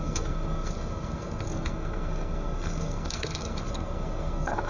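Small fawn bones clicking and tapping against each other and the tabletop as they are handled and sorted, with a few sharper clicks near the end, over a steady low hum.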